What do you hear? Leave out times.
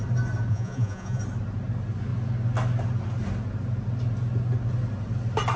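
Stainless steel mixing bowls clinking and knocking several times against the stand mixer's bowl and a metal tray as dry ingredients are tipped in, over a steady low hum of kitchen machinery.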